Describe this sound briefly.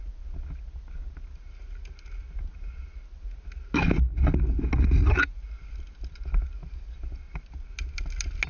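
A tree climber shifting on his ropes.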